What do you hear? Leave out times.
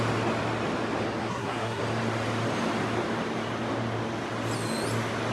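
New York City Subway R160 train running through the station with a steady, loud rumble and hum.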